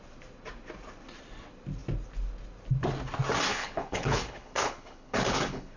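Gloved hands handling a cardboard trading-card hobby box and its foam insert: after a quiet start, a run of short scrapes and knocks in the second half as the lid and insert are moved and the box is closed.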